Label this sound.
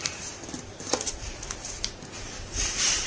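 paper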